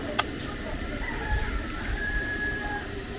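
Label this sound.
rooster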